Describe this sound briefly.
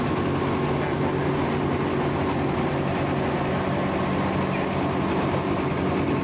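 Engine-driven mobile rice mill running steadily at a constant speed, milling paddy into rice: an even, loud machine drone with a low hum.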